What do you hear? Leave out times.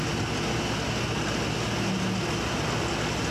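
IHI 35J mini excavator's diesel engine running steadily while the boom, arm and bucket are worked hydraulically, with a few brief louder tones as the hydraulics take load.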